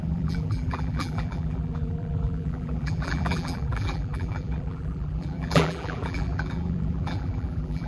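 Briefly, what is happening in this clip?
Forestry forwarder's diesel engine running steadily while its hydraulic crane swings the grapple, a higher tone coming and going as the crane works. A few sharp knocks break in.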